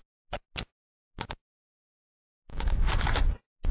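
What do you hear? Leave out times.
Computer mouse clicking, about thirteen sharp clicks at a steady pace, some in quick pairs. After a pause, two louder stretches of scraping noise.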